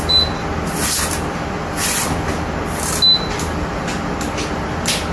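Rubbing and scraping of a filter being pushed into a Toshiba CAF-Y36PH tower air purifier, with two short high beeps from the purifier about three seconds apart. The beeps signal that it has sensed the filter in place.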